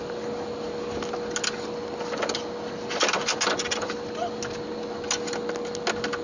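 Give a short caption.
Light metal clicks and taps of hardware being handled while a trailing arm's misalignment spacers and bolt are fitted.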